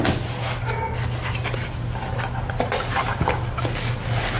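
Small cardboard box being opened by hand: flaps lifted and packaging handled, with a few short taps and rustles. A steady low hum runs underneath.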